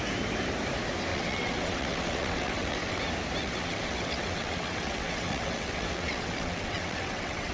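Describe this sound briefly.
Ocean surf washing up on a sandy beach, a steady rush of breaking waves.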